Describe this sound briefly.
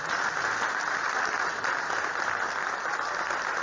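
Audience applauding.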